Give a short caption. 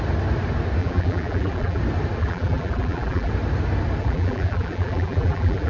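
Inside a Mercedes-Benz O530 Citaro diesel single-deck bus standing at a junction, the engine idles with a steady low hum.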